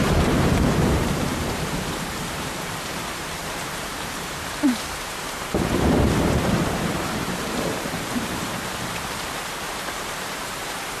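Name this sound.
thunderstorm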